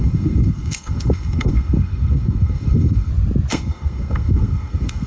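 Stoeger XM-1 pre-charged pneumatic air rifle fired twice, about four seconds apart, each shot a sharp crack followed by the clicks of the bolt being cycled to chamber the next pellet from the magazine.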